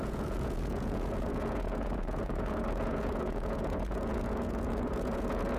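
Falcon 9 rocket's first stage, its nine Merlin engines firing during ascent: a steady, deep rumble.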